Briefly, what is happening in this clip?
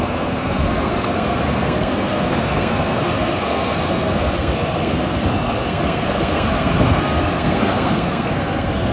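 Small waves of the Black Sea breaking and washing up on a sandy beach.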